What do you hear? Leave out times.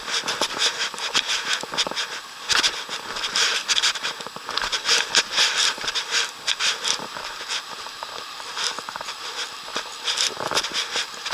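Close rustling, scraping and irregular clicking: handling noise as clothing, rod butt and gear rub against a body-worn action camera while the angler plays a fish.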